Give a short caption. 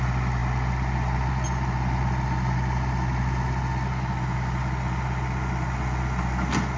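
John Deere 450B bulldozer's diesel engine running steadily.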